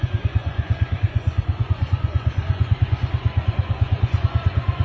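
An engine running steadily with a fast, even low thudding, about a dozen beats a second.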